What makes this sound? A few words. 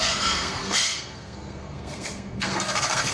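car engine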